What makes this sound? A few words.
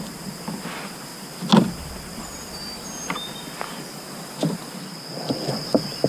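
anchor pole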